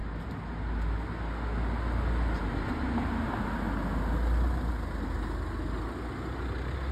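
Road traffic noise: a low rumble of vehicle engines and tyres that swells to a peak about four and a half seconds in, then eases off.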